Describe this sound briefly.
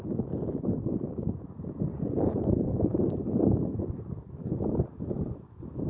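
Wind buffeting a phone's microphone outdoors: a rough rushing noise that swells and dips in uneven gusts.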